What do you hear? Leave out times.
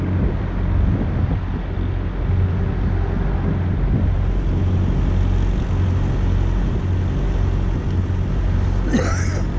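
A vehicle engine running steadily with a low, even hum, over a wash of traffic noise.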